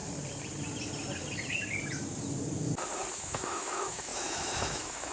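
Woodland ambience: a steady high hiss of insects, with a few faint bird chirps in the first half. The background changes abruptly about halfway through.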